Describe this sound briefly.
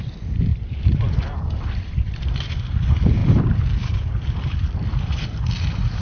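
Wind buffeting the microphone in a steady low rumble, with scattered soft knocks and squelches of a digging fork being driven into wet tidal mud and levering out clods.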